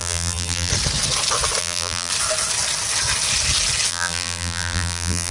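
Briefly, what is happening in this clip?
A hard jet of water from a hose spray nozzle hits an engine intake manifold, rinsing off degreaser.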